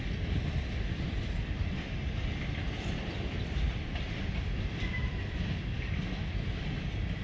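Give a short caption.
Freight cars (boxcars, centerbeam flatcars and gondolas) rolling past: a steady rumble of steel wheels on the rails.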